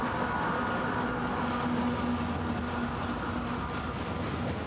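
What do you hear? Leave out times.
A freight train approaching and passing.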